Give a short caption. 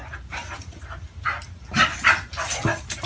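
Brittany puppies at play.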